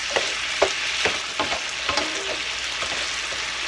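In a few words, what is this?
frying pan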